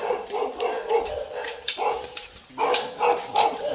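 A dog barking repeatedly in quick runs of barks, with short pauses between the runs.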